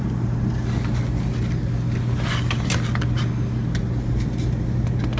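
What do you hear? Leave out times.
A steady low machine hum.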